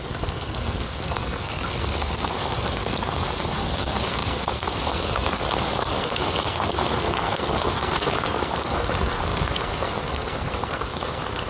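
Sheep heads and trotters boiling hard in broth in a large, wide pan over a wood fire: a steady bubbling, with many small scattered pops that come thickest in the middle.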